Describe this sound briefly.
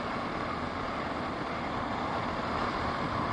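Road and engine noise of a car driving, heard from the dashcam inside the car.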